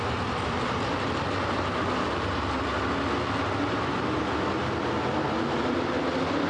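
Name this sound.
truck engine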